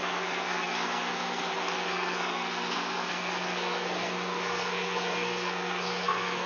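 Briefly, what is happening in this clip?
Aquarium pump and filter running: a steady rush of moving, splashing water over a constant low electrical hum.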